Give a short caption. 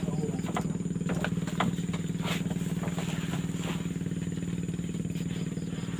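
A steady, unbroken low engine drone, with a thin steady high tone above it and a few faint clicks.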